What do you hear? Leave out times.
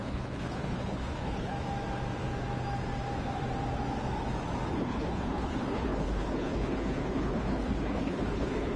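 Steady rumble and hiss of a busy metro station concourse.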